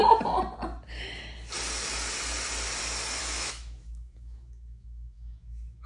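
Aerosol can of ethyl chloride vapocoolant spray hissing in one steady burst of about two seconds, sprayed on the skin of the toe to chill and numb it before a local anaesthetic injection.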